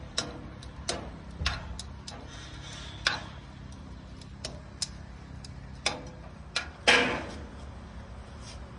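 Metal tongs clicking and knocking against a frying pan as strips of steak are turned and stirred, about ten irregular taps, with a longer scrape about six and a half seconds in.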